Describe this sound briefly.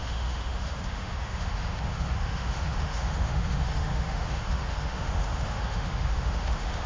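Outdoor ambience.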